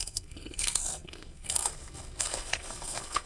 Eating popcorn
dm152, eating, snack, popcorn